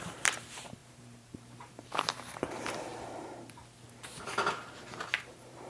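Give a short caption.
Scattered paper rustles and light clicks as a paper pattern is handled and straight pins are pulled out of the pinned fabric and stuck into a pincushion.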